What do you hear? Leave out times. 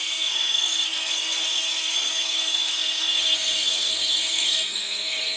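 Bosch Colt trim router spinning a two-flute end mill through bamboo under CNC control: a loud, steady high-pitched whine.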